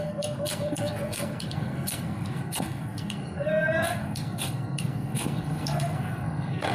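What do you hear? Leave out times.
Light metallic clicks and clinks of a small camping alcohol stove and its metal pot stand being handled and set up.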